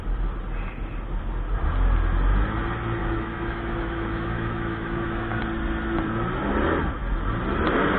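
Sea-Doo personal watercraft engine running at a steady idle from about two and a half seconds in, then revving up and dropping back once near the end.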